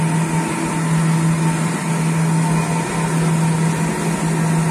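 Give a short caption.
CNC lathe boring the inside of a large steel hydraulic cylinder tube with a long boring bar under flood coolant: a steady spindle and drive hum with the hiss of coolant and the cut.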